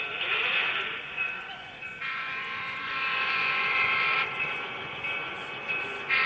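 A multi-note train horn sounding in long held blasts. A fuller, louder chord comes in about one and a half seconds in and lasts about two seconds, and sounds again near the end.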